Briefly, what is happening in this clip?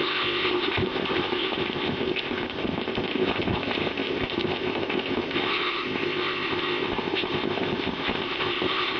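Mountain bike rolling over a rough dirt-and-gravel trail: a steady rush of wind and tyre rumble, broken by frequent clattering rattles and knocks from the bumpy ground.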